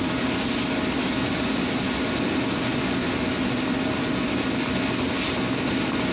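Steady mechanical hum with an even hiss over it, from running machinery. Two brief soft hisses come about four and a half seconds in.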